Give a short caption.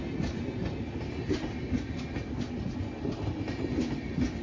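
Passenger coaches of an express train rolling past close by at speed, the wheels clattering steadily over rail joints and the points as the train crosses from the main line to the loop line.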